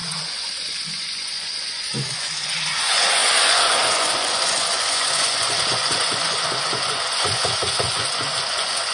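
Batter-coated rosette iron lowered into hot oil about two and a half seconds in: the oil breaks into a loud, steady sizzle as the rosette fries. Rapid light clicks and knocks come over the sizzle in the later part.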